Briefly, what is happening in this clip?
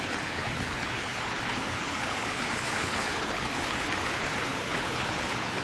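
Steady hiss of rain and car tyres on a wet city street.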